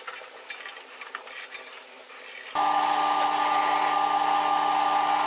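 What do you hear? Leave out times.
Wood lathe spinning a wooden spindle blank.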